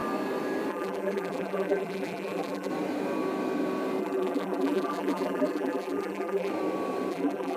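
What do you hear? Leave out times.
Late-1980s Kirby Heritage 2 upright vacuum running with its Rug Renovator carpet-shampooing attachment: a loud, steady motor whine whose pitch wavers slightly as it works over the carpet.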